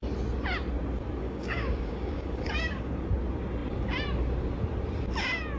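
Domestic cat meowing five times, short high calls about a second apart, each falling sharply in pitch. A steady low hum runs underneath.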